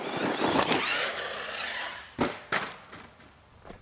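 Arrma Kraton 6S brushless electric RC monster truck driving hard over loose dirt: a motor whine rising and falling over the rough noise of tires throwing dirt, then two sharp knocks about a third of a second apart, a little over two seconds in, before the noise dies away.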